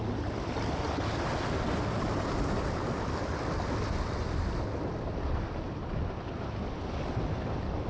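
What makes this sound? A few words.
ocean waves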